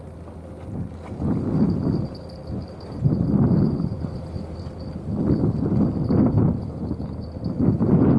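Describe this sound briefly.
Wind buffeting the microphone in gusts.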